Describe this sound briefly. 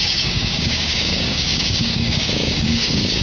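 Night insects chirping in short high-pitched bursts a few times over a steady outdoor hiss.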